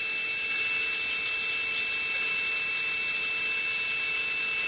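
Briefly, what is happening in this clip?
Metal lathe taking a finishing cut on a turned handle.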